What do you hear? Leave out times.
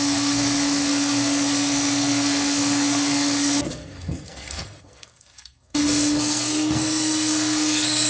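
Vacuum cleaner running steadily with a constant whine, sucking lint out of a dryer vent duct and the dryer's exhaust outlet through its hose.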